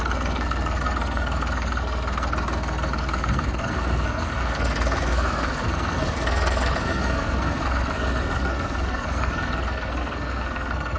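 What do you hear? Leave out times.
Tractor engine sound running steadily at idle.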